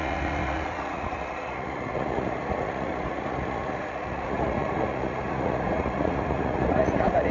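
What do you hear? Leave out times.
A small motorcycle's engine running while being ridden through town streets, with wind buffeting the microphone.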